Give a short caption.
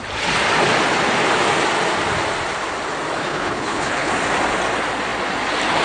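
Ocean surf: waves rushing in and drawing back.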